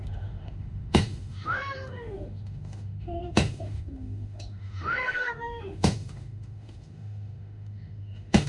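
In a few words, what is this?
machete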